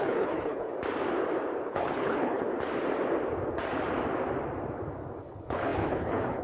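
A series of six loud, sudden blasts, each dying away over about a second; the last comes after a longer gap.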